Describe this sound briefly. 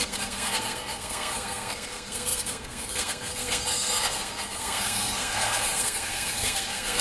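Violin bowed for noise rather than clear notes: a breathy, hissing, scraping texture of repeated bow strokes over a faint low held tone.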